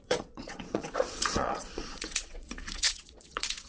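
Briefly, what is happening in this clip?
Eating spicy marinated raw swimming crab close to the microphones.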